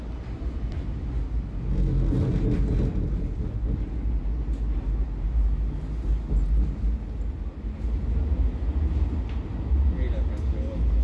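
Cabin sound of a Siemens Combino low-floor tram running between stops: a steady low rumble from the wheels and running gear, louder from about a second in, with a busier stretch around two seconds in and a faint motor whine near the end.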